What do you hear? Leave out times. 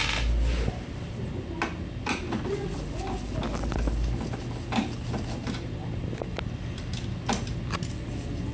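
Irregular small clicks and ticks of a hand screwdriver working at the plastic rear cover and screws of an HP M452 laser printer.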